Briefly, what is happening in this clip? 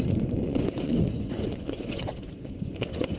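Mountain bike descending a dirt singletrack: steady wind buffeting and knobby-tyre rumble on a chest-mounted GoPro, with frequent knocks and rattles from the bike over bumps and roots.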